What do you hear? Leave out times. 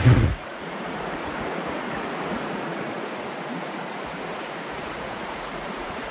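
Small creek's water running steadily over a shallow, rocky riffle: a constant rushing.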